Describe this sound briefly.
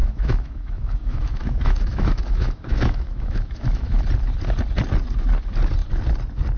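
Heavy RS New Vision electric scooter jolting over a rough, bumpy forest dirt road.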